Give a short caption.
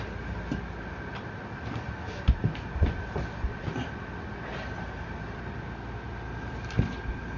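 A few sharp knocks and clunks as a stainless steel slide ski is worked into place under an RV slide-out, over a steady mechanical hum with a thin whine.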